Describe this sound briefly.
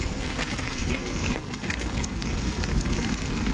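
Wind buffeting the microphone of a camera on a moving electric unicycle, over the crunch of its tyre rolling on a gravel path, with many small knocks and rattles.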